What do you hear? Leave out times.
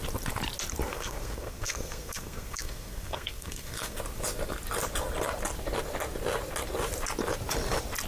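Close-miked chewing and wet mouth smacking of someone eating rice and chicken curry by hand, in a steady run of sharp clicks.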